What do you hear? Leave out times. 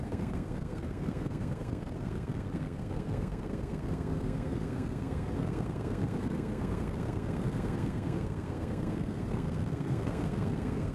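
Motorcycle cruising at road speed: steady wind rumble on the microphone mixed with engine and road noise.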